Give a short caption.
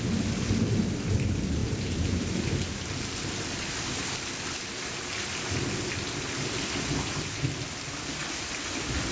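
Steady rain falling, with a long roll of thunder.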